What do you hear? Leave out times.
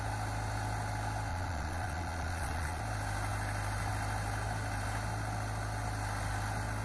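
2007 Dirt Boss JC60 skid steer's engine running steadily at idle.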